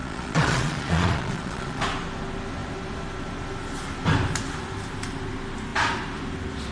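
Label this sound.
metal cabinet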